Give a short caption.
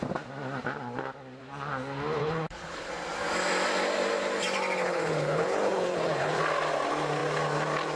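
Rally cars, among them Škoda Fabia R5s, driven hard through corners one after another. The engines rev up and fall back repeatedly through gear changes and braking, with some tyre squeal.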